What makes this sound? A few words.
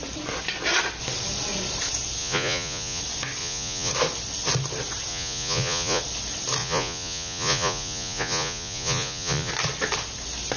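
knife chopping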